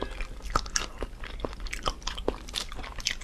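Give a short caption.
Close-miked chewing and crunching of spicy whole shrimp, with many sharp crackling clicks.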